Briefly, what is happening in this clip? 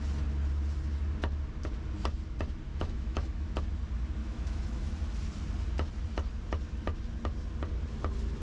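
A meat cleaver chopping barbecued pork (char siu) on a thick round wooden chopping block, with many sharp chops at an uneven pace.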